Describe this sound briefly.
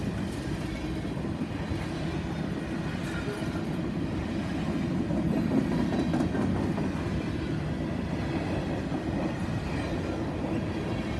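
CP grain train of covered hopper cars rolling past close by: a steady rumble and clatter of steel wheels on the rail.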